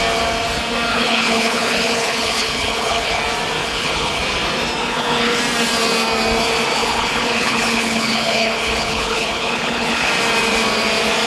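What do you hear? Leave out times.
Two-stroke racing kart engines running at high revs as karts lap the circuit: a steady, high-pitched buzzing drone that rises and falls a little in pitch as the karts accelerate and brake through the corners.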